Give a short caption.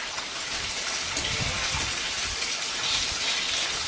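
Black plastic pond liner rustling and crinkling as it is pulled and spread by hand, an even crackly hiss.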